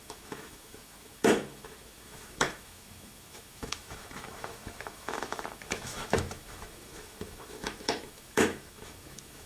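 Freshly set metal snap buttons on a bag's nylon webbing strap clicking as they are snapped shut and pulled apart: about five sharp clicks, two of them loud. Between them, soft rustling as the clear plastic bag and webbing are handled.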